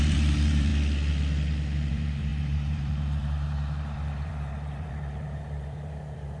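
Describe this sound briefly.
Cessna 172 single-engine propeller plane moving along the runway past the listener.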